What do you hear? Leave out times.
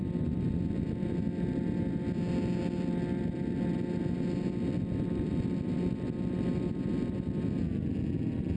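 Onboard sound of a Finwing Penguin RC foam plane in flight.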